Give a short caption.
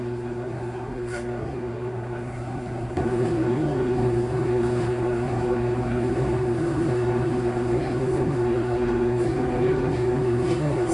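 Steady electrical machine hum with a low buzzing tone.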